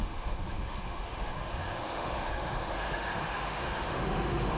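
Container freight train's wagons rolling past, a steady rumble of wheels on the rails.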